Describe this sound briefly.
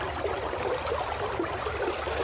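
Shallow river water sloshing and splashing, first as a crocodile swims through it.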